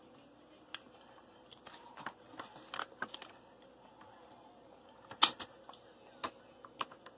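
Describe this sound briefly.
Scattered light clicks and taps of a spoon and pot against a disposable aluminium foil pan as meat sauce is spooned and spread into it, with a few louder knocks, over a faint steady hum.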